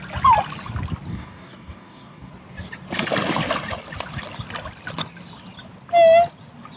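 Calls and splashing from a flock of black swans and Eurasian coots crowding at the water's edge: a short falling call about half a second in, water splashing around the middle, and one loud, clear call a little before the end.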